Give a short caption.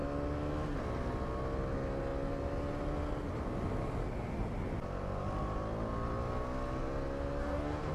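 Bajaj Dominar 400's single-cylinder engine accelerating under the rider, its pitch climbing and falling back at each gear change, with wind rushing past.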